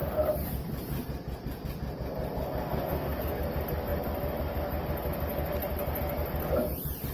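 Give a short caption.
Vintage John Deere two-cylinder diesel tractor engine running with a steady, rhythmic exhaust beat.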